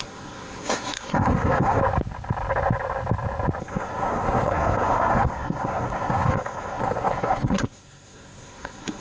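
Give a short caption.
Close clicks and knocks of a handheld camera being moved and handled.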